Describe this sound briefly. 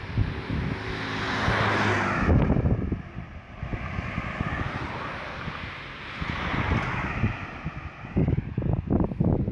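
Wind buffeting the microphone in uneven gusts.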